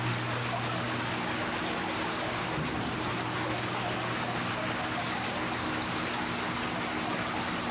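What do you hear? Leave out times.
Water from wall fountains trickling steadily down slate panels into pebble-filled troughs, over a steady low hum.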